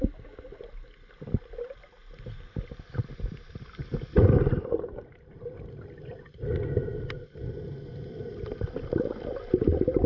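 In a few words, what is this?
scuba bubbles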